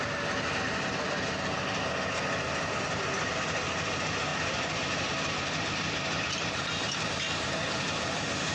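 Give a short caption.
Bangladesh Railway broad-gauge diesel-electric locomotive 6508 idling, its engine running steadily with a constant hum.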